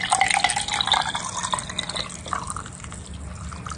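Drink poured from a plastic jug into a copper mug, splashing and trickling as it fills, busiest in the first second or so and then dwindling.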